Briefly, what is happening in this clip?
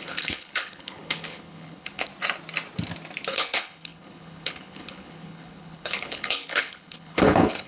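Hard plastic casing of a laptop battery pack being pried and cracked open with pliers: irregular clicks, scrapes and snaps.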